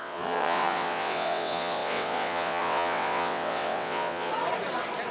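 Gaelic football match crowd and players shouting, with several voices calling out at once over general crowd noise.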